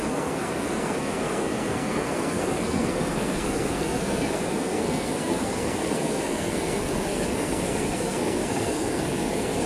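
Steady rush of fast river water running out below a weir's open gates, an even noise without a break.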